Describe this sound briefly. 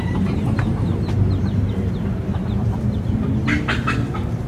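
Birds calling.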